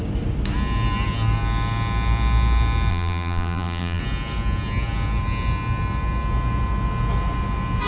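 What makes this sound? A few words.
hair trimmer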